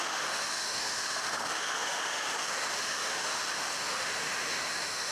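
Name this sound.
waves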